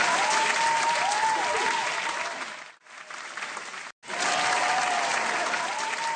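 Crowd applause, a dense steady clapping with rising and falling whistle-like calls over it. It fades out about two and a half seconds in, breaks off, and starts over about four seconds in with the same pattern, a looped recording.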